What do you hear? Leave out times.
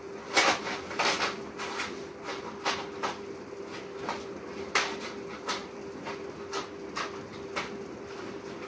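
Cardboard cartons and packages being handled and stacked: irregular knocks, taps and rustles.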